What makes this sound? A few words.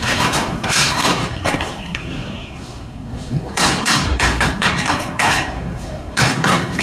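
paint scraper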